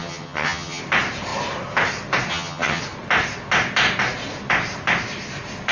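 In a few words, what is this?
taps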